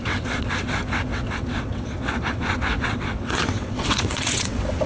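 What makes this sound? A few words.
cloth wiping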